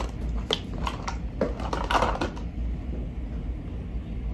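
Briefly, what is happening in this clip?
Plastic two-liter soda bottle being handled.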